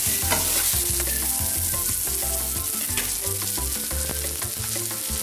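Banana halves frying in melted butter in a frying pan: a steady, crackling sizzle.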